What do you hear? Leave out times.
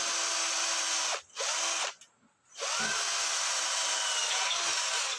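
Power drill boring through the aluminium screen frame where the screen roller sits, making the hole for a rivet.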